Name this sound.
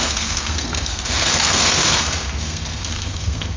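plastic film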